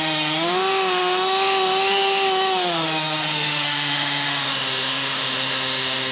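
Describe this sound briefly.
Farmertec Holzfforma G660 two-stroke chainsaw with a 36-inch bar, running steadily.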